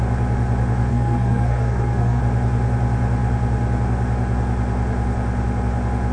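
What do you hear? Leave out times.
A steady low hum with a constant higher whine above it, unchanging throughout and with nothing else happening.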